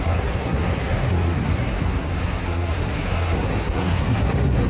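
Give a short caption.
Steady rushing noise of wind and surf.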